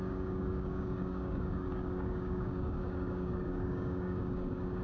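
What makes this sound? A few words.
vehicle engine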